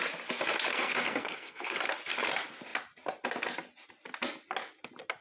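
Close rustling and crinkling handling noise right at the microphone, dense at first and thinning into scattered small clicks over the last couple of seconds.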